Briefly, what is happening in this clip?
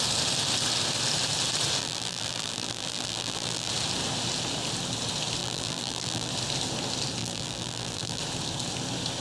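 Calcium nitrate granules being poured from a plastic bag into a paper cupcake liner on a kitchen scale: a steady, rain-like hiss of trickling grains that slowly eases off.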